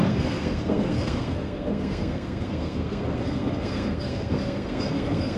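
Cabin noise inside a single-deck bus on the move: a steady rumble from road and running gear, with faint high-pitched chirps coming and going.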